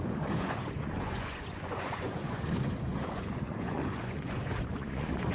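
Shallow water splashing and sloshing around a wader's legs as he walks through it, with wind rumbling on the microphone.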